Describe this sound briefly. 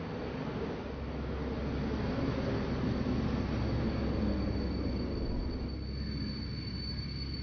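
Passenger train rolling along a station platform.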